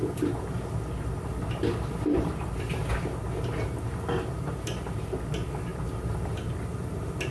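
A metal fork clicking and scraping against a pot as pasta in water is stirred and checked for doneness: irregular light clicks, the loudest about two seconds in, over a steady low hum.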